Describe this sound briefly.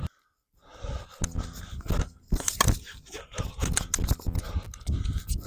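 Tennis rally.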